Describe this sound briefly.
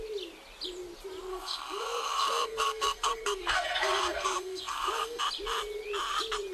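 Free-range chickens: hens clucking and a rooster crowing. Small birds chirp in the background, with runs of low, quick repeated calls.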